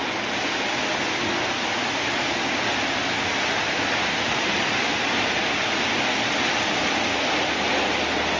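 Automatic car wash running: water and shampoo jets spraying over a car while large rotating brushes scrub it, a steady hiss with machinery hum underneath that grows a little stronger near the end.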